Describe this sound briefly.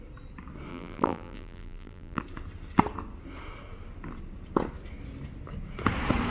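Tennis balls struck by rackets and bouncing on a hard court.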